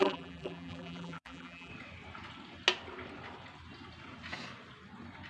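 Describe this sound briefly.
Small plastic toy kitchen pieces tapping and clicking as they are set down on a hard surface.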